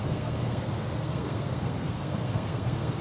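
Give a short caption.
Steady rushing noise of airflow and engines heard from inside an Airbus A319 in flight on approach, with a faint steady whine on top.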